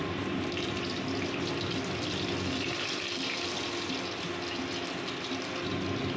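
Hot oil sizzling in a kadai as fried rohu fish pieces are turned and lifted out with a steel spatula. The sizzle swells about two and a half seconds in.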